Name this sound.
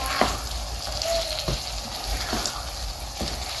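frying pan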